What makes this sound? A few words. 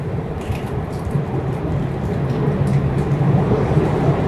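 rumble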